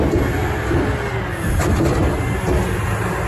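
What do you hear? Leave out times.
Recycling truck's engine running steadily.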